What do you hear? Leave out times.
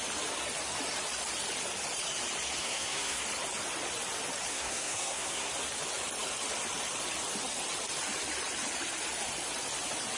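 Shallow rocky stream rushing over stones, a steady, even sound of flowing water.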